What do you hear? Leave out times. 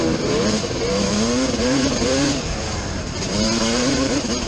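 Dirt bike engine heard from on board, revving up and dropping back over and over as the rider opens and closes the throttle through the gears.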